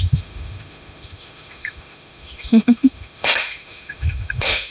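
Bolo knife chopping into a husked coconut, splitting it for copra: two sharp strikes about a second apart in the second half.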